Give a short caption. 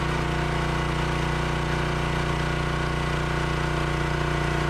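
Small gas engine of a 27-ton Crimson hydraulic log splitter running steadily under the operator's hand.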